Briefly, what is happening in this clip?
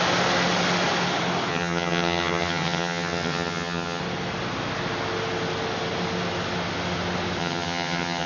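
Cummins QSK23 inline-six diesel engine of a 750 kW standby generator set running steadily at its governed 1800 rpm with no load, a constant low drone.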